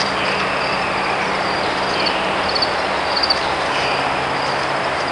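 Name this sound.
animal chorus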